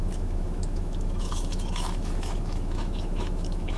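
A person biting into and chewing French fries dipped in barbecue sauce, close to the microphone, with a dense run of small wet clicks and crunches in the middle and scattered ones towards the end, over a steady low hum.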